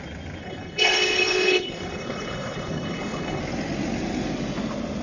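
A vehicle horn sounds one steady blast of just under a second, about half a second in, followed by a vehicle engine running close by.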